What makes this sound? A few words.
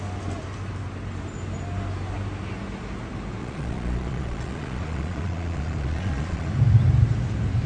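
truck engine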